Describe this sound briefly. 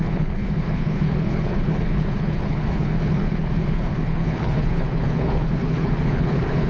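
Dennis Lance single-decker bus's diesel engine and ZF gearbox growling steadily under way, heard from inside the passenger saloon.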